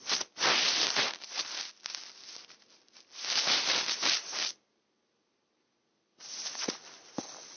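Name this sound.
paper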